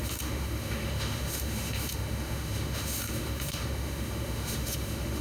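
Football trading cards being handled one at a time, slid off the front of a hand-held stack: a handful of faint, sharp clicks and soft scrapes at uneven intervals over a low steady hum.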